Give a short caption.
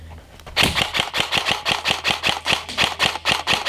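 Airsoft rifle firing, a Krytac LVOA-style electric gun.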